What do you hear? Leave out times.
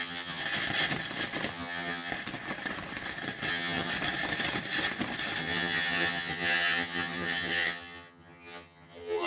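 A TNT Global Lights tube fountain firework burning: a steady hissing spray of sparks, dotted with many small crackles.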